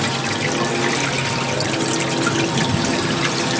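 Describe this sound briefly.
Koi splashing and slurping at the pond surface: many small irregular wet clicks over a steady trickle of water.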